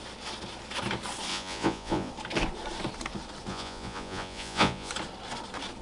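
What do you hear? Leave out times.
A dry-erase whiteboard being wiped clean with an eraser: repeated scrubbing strokes across the board's surface, with a few light knocks.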